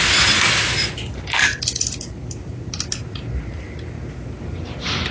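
Small machined aluminium parts of a posable model robot arm clicking and clinking as they are handled and fitted together, with a rustle of about a second at the start and a shorter one near the end.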